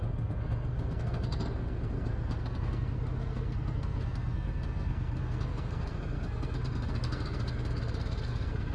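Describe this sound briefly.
Motorcycle engine running steadily at low revs as the bike is ridden slowly.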